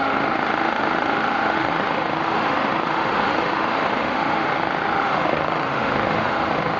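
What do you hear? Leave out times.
Old-model Krisbow petrol generator running steadily, its carburettor cleaned after long disuse.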